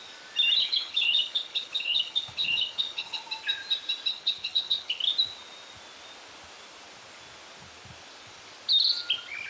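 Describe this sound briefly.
Male narcissus flycatcher singing.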